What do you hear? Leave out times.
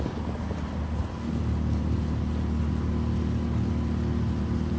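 Honda 30 hp four-stroke outboard motor running steadily under way, with water rushing past the hull.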